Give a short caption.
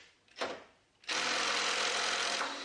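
A couple of knocks.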